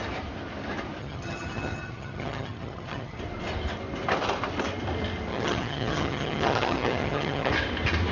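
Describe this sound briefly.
Articulated electric trams running on street track: one passes close, its wheels clicking over rail joints while a whine rises steadily in pitch.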